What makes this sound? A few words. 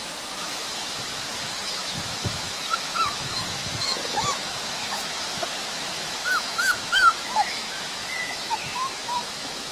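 puppy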